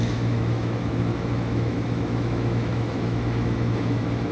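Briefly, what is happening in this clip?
Steady low hum of refrigeration machinery, the kind that runs under a rolled-ice-cream cold plate. A few short clicks and scrapes of a metal spatula on the steel plate cut through it.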